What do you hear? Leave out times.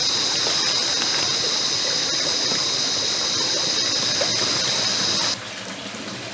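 Small rainforest stream running and trickling steadily.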